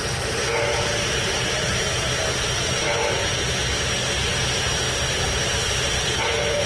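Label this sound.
steam locomotive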